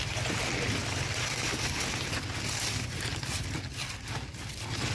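Rustling and faint crackling of leaves and stems as a hand pushes through dense plants.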